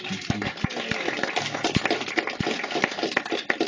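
Applause from a small audience: a dense, irregular patter of hand claps in a small room.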